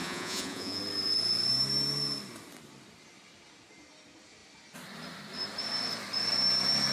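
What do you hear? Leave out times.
Daihatsu Feroza's four-cylinder engine revving hard under load in three bursts, its pitch rising and falling, as the 4x4 claws up a muddy trail with its wheels spinning.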